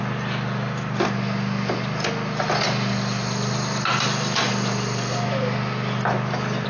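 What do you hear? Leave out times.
Steel clutch plates and lined clutch discs from an Allis-Chalmers power director clutch clinking and clanking against each other and the cast housing as they are lifted off and set down. The sound comes as scattered sharp metal knocks.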